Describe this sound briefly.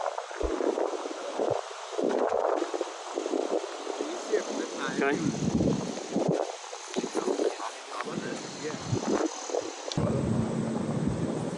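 A golf club striking the ball on a short chip shot.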